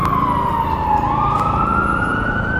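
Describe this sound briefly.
Siren wailing.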